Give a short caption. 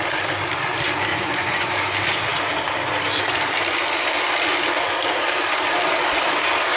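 OO gauge model steam locomotives and coaches running on the track: the steady whir of the electric motor and gears with wheel noise from the rails.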